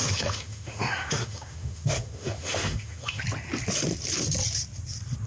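Water splashing and dripping off a landing net as it is lifted out of the sea onto a plastic sit-on-top kayak, with irregular knocks and rattles of the net and gear against the hull, the sharpest about one and a half seconds in.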